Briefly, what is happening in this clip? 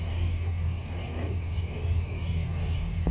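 A steady, high-pitched chorus of chirring insects runs throughout, over a low hum. A few sharp clicks cut through it.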